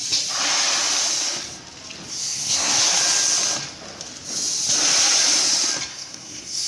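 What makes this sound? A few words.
packing machine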